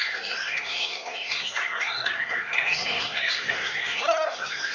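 White-rumped shama singing a dense run of whistles and trills, overlapping with other caged songbirds; a short, lower whistle about four seconds in.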